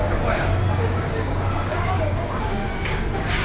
New Taipei City, Taiwan - Traditional markets